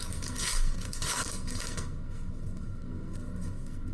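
Trading cards being handled and slid against one another: two or three brief papery swishes in the first two seconds, then only quiet room noise.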